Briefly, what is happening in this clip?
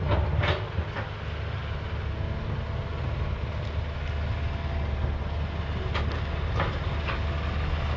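Crawler dozer running and working through brush and debris.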